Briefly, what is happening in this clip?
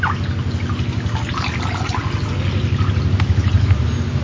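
Water splashing and dripping as cut snakehead fish pieces are rinsed by hand in a bowl of water and lifted out, water running off them back into the bowl. Under it a low pulsing rumble grows steadily louder.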